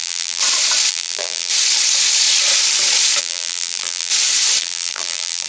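Diced bacon sizzling steadily in hot oil in an aluminium pot, stirred with a spoon that scrapes and knocks against the pot a few times.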